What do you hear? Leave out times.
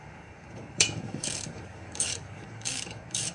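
Hand ratchet wrench clicking in short bursts, one swing after another, as bolts are backed out of a mower engine.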